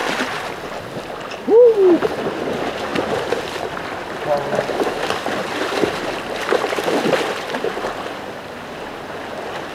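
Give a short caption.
Irregular splashing in shallow creek water, over steady running water.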